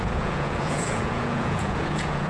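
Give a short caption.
Steady background noise: a low rumble with hiss above it, and a couple of faint clicks.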